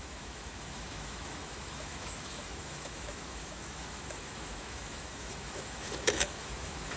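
Steady hiss of heavy rain falling, with two sharp clicks close together about six seconds in.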